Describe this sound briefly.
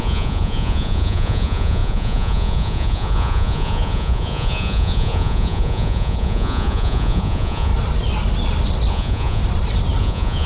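Outdoor ambience.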